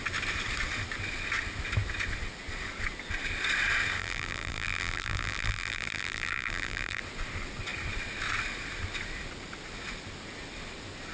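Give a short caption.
Fischer skis sliding and scraping over snow, a steady hiss broken by small knocks, heard through a helmet-mounted camera with some wind on the microphone.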